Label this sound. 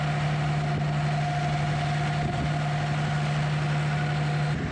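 tractor engine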